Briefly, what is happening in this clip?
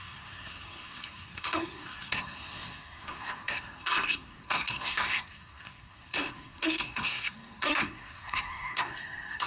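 Raw chicken pieces sizzling in hot oil and spice paste in a stainless steel pot.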